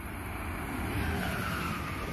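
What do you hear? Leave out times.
Amtrak passenger train led by an ACS-64 electric locomotive passing at speed.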